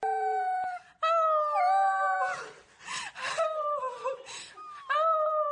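Corgi puppy howling: a run of about four long, high, wavering howls, several sliding down in pitch as they end.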